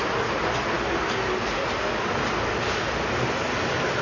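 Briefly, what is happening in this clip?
Steady loud roar of vehicle traffic echoing under a concrete car-park ceiling, with a few faint ticks of footsteps.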